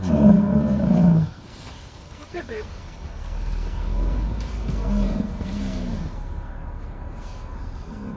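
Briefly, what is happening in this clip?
A series of loud roaring vocal calls with pauses between them.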